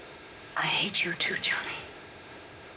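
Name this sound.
whisper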